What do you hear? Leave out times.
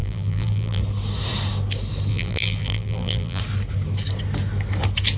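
Scattered small clicks, snips and scraping sounds of hand work with tools and parts during a car light installation, over a steady low hum.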